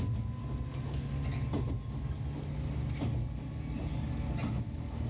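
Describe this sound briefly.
103 series electric train running, heard from inside the car.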